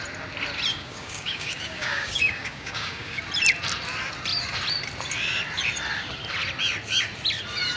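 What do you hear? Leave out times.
Birds chirping: a string of short, quickly rising and falling calls, one after another, through the whole stretch.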